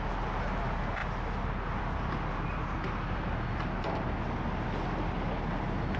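Pickup truck engine idling: a steady low rumble, with a few light clicks and knocks over it.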